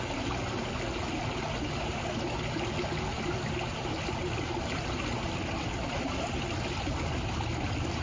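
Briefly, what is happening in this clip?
Koi pond water trickling and splashing steadily.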